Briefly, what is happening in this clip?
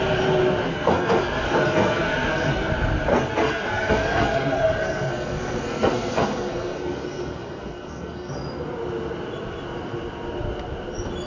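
JR East E233-series electric commuter train pulling into the platform. Its wheels clack over points and rail joints.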